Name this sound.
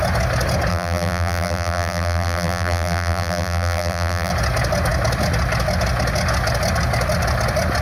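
aircraft engine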